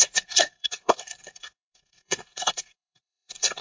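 Garden spade being driven into soil and through plant roots, giving a series of short, faint crunches and scrapes in several separate groups.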